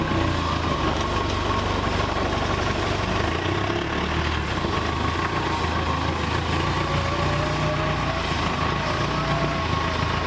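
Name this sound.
telehandler engine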